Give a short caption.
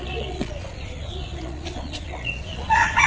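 Domestic chickens clucking faintly.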